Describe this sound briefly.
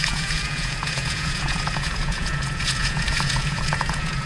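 Electric mountain bike riding a trail, with tyre noise and scattered knocks and clicks from the bike over rough ground.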